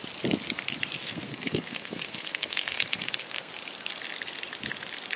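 Water pouring and spattering onto a freshly cast concrete deck as it is wetted down to cure without cracking, with a soft thud about half a second in and a few fainter ones after.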